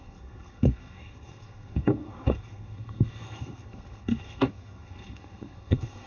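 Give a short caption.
Snow brush knocking and shoving packed snow off a car's windshield and hood.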